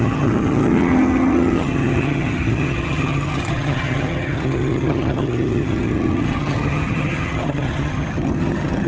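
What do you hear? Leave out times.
2017 Husqvarna FC250 motocross bike's 250 cc four-stroke single-cylinder engine being ridden hard around the track, its pitch rising and falling over and over as the throttle is opened and closed.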